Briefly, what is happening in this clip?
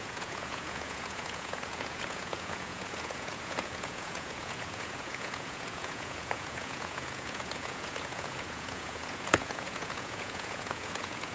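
Steady rain falling, a dense even hiss of drops with scattered sharper drip hits.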